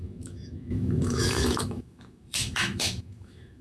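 A sip of coffee slurped from a mug for about a second, followed by three quick, sharp clicks.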